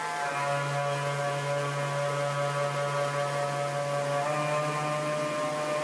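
Saxophone holding long, unbroken drone tones with several pitches sounding together, moving to a new set of tones about half a second in and again about four and a half seconds in, over the rush of a stream.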